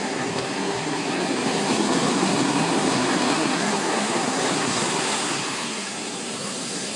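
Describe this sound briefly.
Ocean surf breaking on a sandy beach and washing up the shore.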